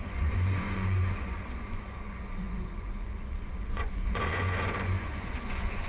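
Jeep driving on the road, heard from a camera mounted outside on the body: a steady low engine and road rumble with wind on the microphone. About four seconds in there is a brief louder burst of rushing wind noise.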